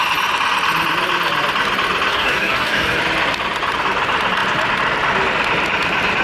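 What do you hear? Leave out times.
HO-scale model freight cars rolling past close by: a steady rolling noise of their metal wheels on the rails.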